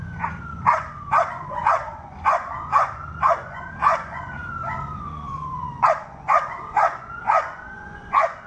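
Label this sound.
dog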